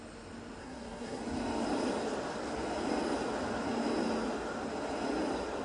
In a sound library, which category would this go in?
Sound effects > Vehicles